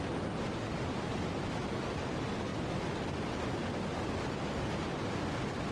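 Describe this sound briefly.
Brook waterfall cascading over boulders: a loud, steady rush of falling water.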